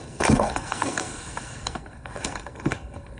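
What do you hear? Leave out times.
Plastic meal-kit packaging crinkling and rustling as the packs are handled and moved.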